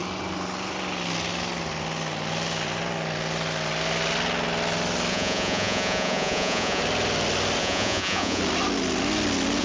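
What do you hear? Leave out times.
Diesel engine of a Magirus Deutz pulling truck at full throttle, loud and continuous as it drags a weight-transfer sled.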